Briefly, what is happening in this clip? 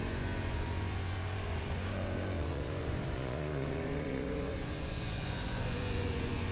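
Motorcycle engine on the move, its pitch climbing and dropping back several times as it accelerates and changes gear, over a steady rush of wind on the microphone.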